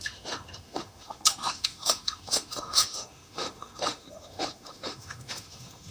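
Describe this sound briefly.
Close-miked eating by hand: wet squishing as fingers mix rice and dal in a steel plate, and chewing with many short sticky mouth clicks and smacks.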